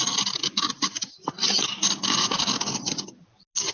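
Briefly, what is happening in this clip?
Scissors cutting a circle out of chart paper.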